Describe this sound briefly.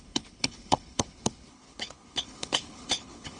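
Wooden pestle pounding salt in a mortar.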